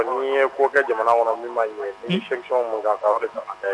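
Speech only: one voice talking steadily in a radio broadcast, with brief pauses between phrases.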